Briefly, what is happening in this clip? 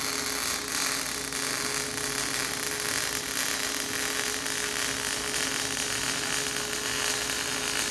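Wire-feed arc welder laying beads on a steel axle housing tube: a steady crackle and sizzle from the arc.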